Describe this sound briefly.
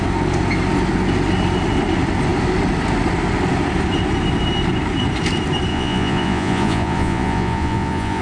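Heavy diesel construction machinery working: a steady, loud engine drone.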